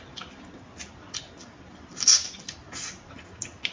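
Large cooked shrimp being peeled and eaten by hand: short crackling snaps and clicks of the shell coming away, with mouth sounds of chewing, the loudest snap about two seconds in.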